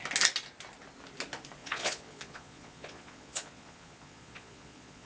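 Crinkling and crackling of a plastic chip bag and snack packet being handled and shaken, in scattered bursts. It is busiest in the first half second, with sharp crackles about two seconds and three and a half seconds in, then a few faint ticks.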